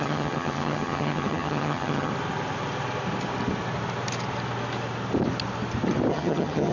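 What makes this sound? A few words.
golf cart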